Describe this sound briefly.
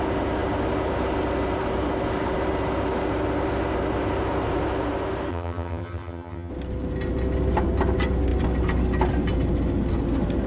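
Fendt 828 Vario tractor pulling a Grimme GL 32B potato planter through the field, its engine a steady drone.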